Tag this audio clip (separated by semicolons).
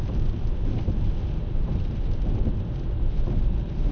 car; city; driving; field; inside; noise; raining; street; traffic; windshield; wiper